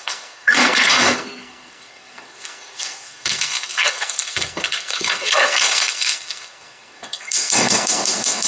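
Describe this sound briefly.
Dishes and utensils clattering and knocking.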